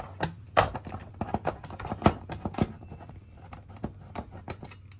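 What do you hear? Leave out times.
Steel TV wall-mount bracket parts, bolts and washers clinking and clicking as they are handled and screwed on by hand with a screwdriver.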